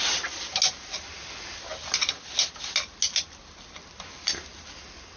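Steel screwdriver clicking against the screws and metal body of a 49cc mini dirt bike carburettor as its screws are worked loose: about ten sharp, scattered clicks, after a brief soft rustle at the start.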